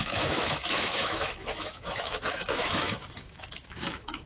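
Clear plastic bag crinkling and rustling as hands work it open to pull out a plush toy; loud for the first three seconds or so, then dying away about four seconds in.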